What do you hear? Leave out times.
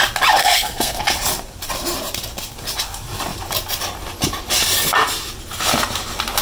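Unboxing handling noise: cardboard and polystyrene foam packing rubbing and scraping as the box is slid open and the foam inserts are pulled apart. A few sharp clicks stand out.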